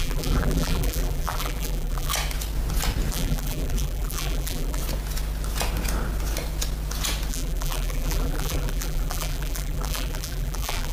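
Playing cards dealt one at a time off a deck and laid face up on a cloth card mat: a faint, irregular run of soft card snaps and slides, a few per second.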